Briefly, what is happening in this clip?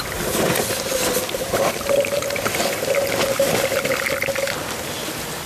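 Hand-held plunger press being pushed down into a mug.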